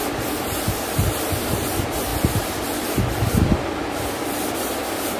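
A hand rubbing over pencil shading on paper to smudge and blend the graphite, with a few soft low thumps of the hand against the paper and table.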